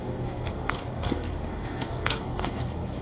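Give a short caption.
Tarot cards being shuffled and handled by hand: a quiet, irregular run of small card clicks and flicks.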